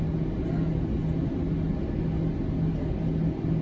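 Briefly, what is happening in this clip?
Airbus A320 cabin noise while taxiing: a steady low rumble from the jet engines at idle and the rolling airframe, with a low hum that comes and goes.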